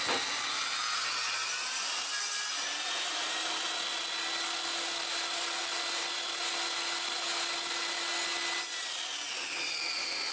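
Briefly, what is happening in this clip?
Portable table saw resawing a black cherry board stood on edge against the fence.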